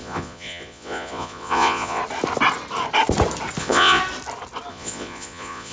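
Young Vizsla-Labrador mix dog whining to be let outside, a short pitched cry about four seconds in, among scattered clicks and one sharp knock a little over three seconds in that is the loudest sound.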